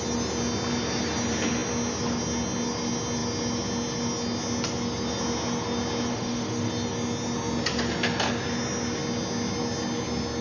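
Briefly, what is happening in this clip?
Cordless electric hair trimmer running with a steady hum as it cuts a child's hair.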